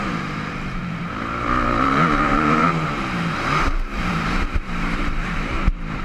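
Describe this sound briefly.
Yamaha YZ250F four-stroke single-cylinder motocross bike racing, its engine revving up and backing off over and over as the rider works the throttle and gears. Sharp knocks and clatter from the bumpy dirt track come through now and then, heard from a helmet camera.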